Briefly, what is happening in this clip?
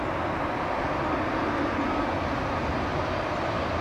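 Jet airliner engines heard across the airfield, a Boeing 737-800 among them. First a distant jet running with a low rumble.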